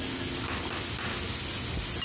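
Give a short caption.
Food sizzling on a hot teppanyaki griddle, with scattered sharp clinks of metal utensils against the steel plate.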